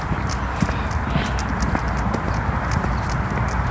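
Footsteps walking along a tarmac lane: an even tread of sharp taps, about two to three a second, over a low steady rumble.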